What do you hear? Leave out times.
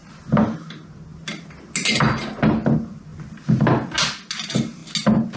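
Steel parts of a Classic Mini front top suspension arm clinking and knocking together as a greased shock absorber pin is fitted by hand.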